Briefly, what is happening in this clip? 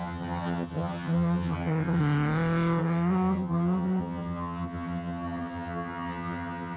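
Rally cars driven hard, heard in three separate clips cut one after another. In each.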